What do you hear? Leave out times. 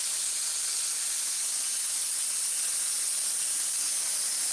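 Wood-Mizer LT15 portable band sawmill running, its blade cutting lengthwise through a maple log: a steady loud hiss of the blade in the wood over the hum of the mill's engine.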